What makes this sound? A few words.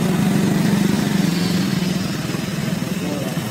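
vehicle engine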